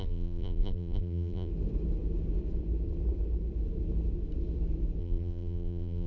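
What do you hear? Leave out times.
Steady, loud low rumble inside the cabin of a Boeing 737-800 rolling out on the runway after touchdown, with its spoilers raised: CFM56 engine noise and the landing gear rolling on the tarmac.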